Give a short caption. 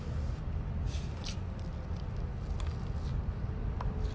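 Steady low rumble of street traffic.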